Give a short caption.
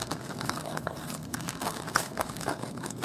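Foil wrapper of a chocolate-covered caramel being crinkled and peeled open by hand.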